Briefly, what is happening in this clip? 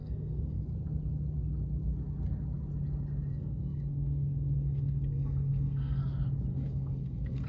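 Steady low rumble around a small boat on the water.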